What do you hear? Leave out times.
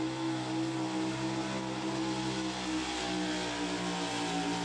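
Modified gas pickup truck engine running loud at a truck pull.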